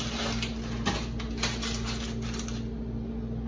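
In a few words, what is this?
paper bag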